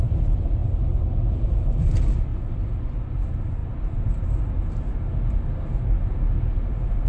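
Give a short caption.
Steady low rumble of a car's road and engine noise heard inside the cabin while driving at highway speed.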